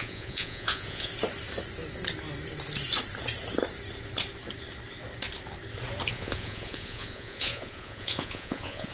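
A person eating by hand, close to the microphone: irregular short, sharp mouth clicks and smacks from chewing and licking the fingers, about one a second.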